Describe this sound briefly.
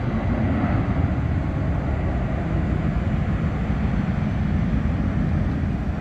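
Boeing 757-200's two Pratt & Whitney PW2037 turbofans at takeoff thrust: a loud rumble with a high whine on top as the jet rolls and lifts off.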